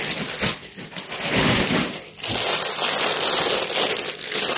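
Clear plastic garment bag crinkling as it is handled, in stretches broken by brief lulls.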